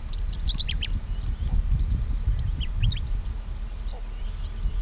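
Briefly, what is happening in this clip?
Birds chirping in many short, high notes, over a low, uneven rumble.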